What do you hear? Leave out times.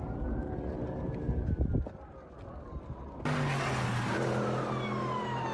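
Emergency vehicle siren wailing, its pitch slowly sweeping up and down.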